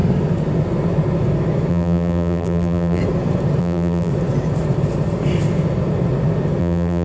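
Steady low hum of road traffic, with cars driving past on the street.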